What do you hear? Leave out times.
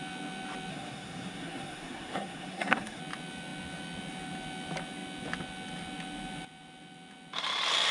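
Cordless jigsaw cutting a board.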